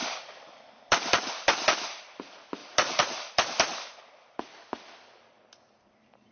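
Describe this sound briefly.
Rapid gunshots fired in short strings of two to five shots, with brief pauses between strings as the shooter moves between targets.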